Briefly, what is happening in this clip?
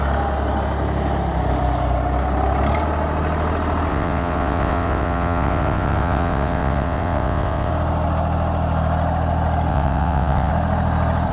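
Holder A55 tractor's diesel engine running steadily while it drives a Röll Compact double rotary mulcher cutting grass.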